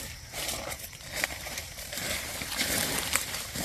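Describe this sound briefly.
Dry leaf litter rustling and crunching underfoot in irregular crackles.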